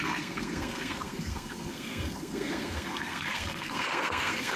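Shallow, muddy water sloshing as someone wades through it, with a louder splash near the end.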